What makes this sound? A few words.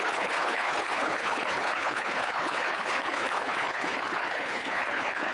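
audience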